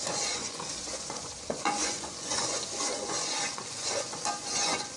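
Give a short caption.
Gram flour (besan) cooking in oil with sugar syrup in a metal pot, sizzling as a steel spoon stirs it, the spoon now and then knocking and scraping against the pot. The mixture is being cooked down until its water dries off.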